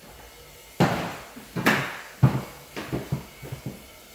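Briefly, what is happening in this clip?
Footsteps on a bare hardwood floor in an empty room.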